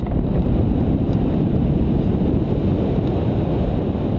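Wind rushing over the microphone of a camera mounted on a hang glider's wing as the glider leaves the ramp and flies: a steady, deep rushing noise made by the glider's airspeed.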